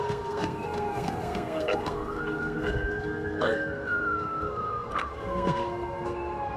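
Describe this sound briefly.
Emergency vehicle siren wailing: each cycle sweeps up quickly.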